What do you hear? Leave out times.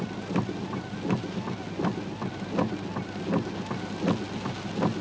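Heavy rain pattering on a vehicle's windshield and body over the steady hum of the vehicle.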